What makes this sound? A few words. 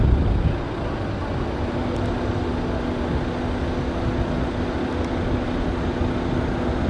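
turboprop aircraft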